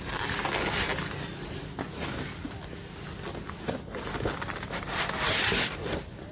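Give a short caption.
A cardboard box and its plastic packaging being opened and handled: scattered taps and clicks.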